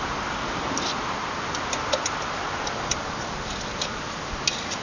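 Scattered light clicks and ticks, irregularly spaced, from a hand working at the top of a small BSA engine that is not running, over a steady background hiss.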